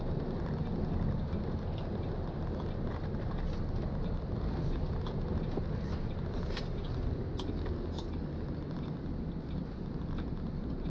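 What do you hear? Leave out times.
Cab interior of a MAN tractor-trailer truck on the move: steady engine and road rumble.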